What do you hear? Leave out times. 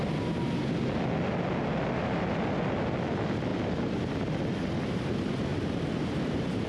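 Aeronca L-16A light plane in flight: its small four-cylinder engine and propeller running steadily, heard under a loud, even rush of wind on an outside-mounted camera.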